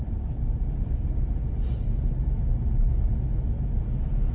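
Low steady rumble of a car driving on a snow-covered road, engine and tyre noise heard from inside the car.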